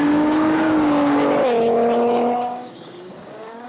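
Nissan GT-R's twin-turbo V6 running hard under acceleration, its note climbing slowly, then changing pitch abruptly about one and a half seconds in; it drops off in loudness a little before three seconds in.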